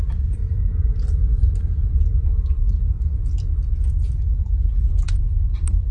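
Steady low rumble of a ferry's engines and hull heard from inside the ship, with scattered small clicks and ticks over it.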